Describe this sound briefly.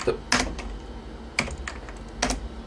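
Keys on an Apple Extended Keyboard II being struck one at a time as single digits and the Return key are typed into spreadsheet cells.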